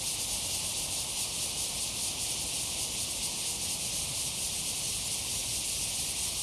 Traffic Sound, Cicadas cry
Zoom H2n MS+XY
Taipei City, Da’an District, 台北二號隧道, 17 July 2015